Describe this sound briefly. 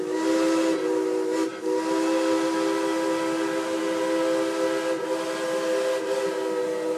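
Steam locomotive whistle blowing in long held blasts, several notes sounding together as a chord.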